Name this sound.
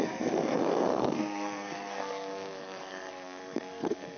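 model airplane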